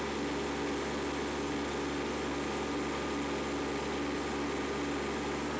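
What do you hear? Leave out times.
Kubota B2301 compact tractor's three-cylinder diesel engine running steadily under hydraulic load as the front loader raises a heavy pallet of weights and lowers it again.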